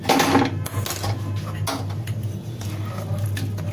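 Metal cookware clattering at a gas stove: an aluminium kadai and utensils knocking, with a loud clank about half a second in, a shorter one near two seconds, and small clinks between, over a steady low hum.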